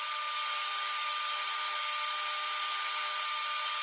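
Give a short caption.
Belt grinder running with a steel knife blade held against the abrasive belt, a steady grinding noise.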